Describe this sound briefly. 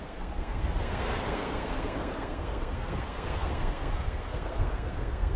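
Sea wind buffeting the microphone over open water washing around a small fishing boat.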